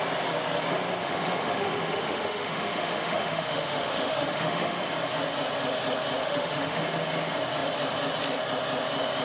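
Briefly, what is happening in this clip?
Radio-controlled model construction machines running: a steady mechanical whir of small motors and gearing.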